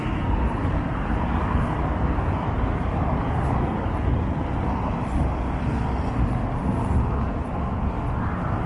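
Steady, continuous noise of busy city street traffic, with engines and tyres blending into one even wash of sound.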